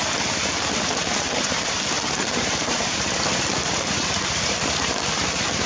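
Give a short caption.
Heavy rain falling steadily, a dense, even patter of drops that keeps up without a break.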